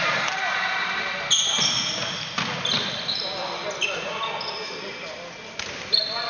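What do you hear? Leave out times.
Handball match sounds on a wooden court: the ball bouncing and slapping repeatedly, players shouting and calling out, and several short high squeaks.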